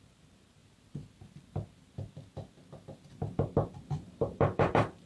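A quick run of light knocks, about a dozen and a half over four seconds, coming faster and louder toward the end: a paint stir stick being tapped against the painting table.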